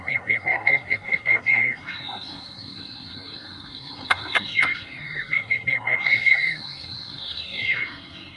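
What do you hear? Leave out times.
Birds calling.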